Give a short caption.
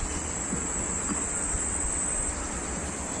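Insects trilling.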